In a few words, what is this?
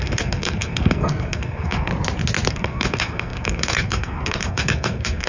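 campfire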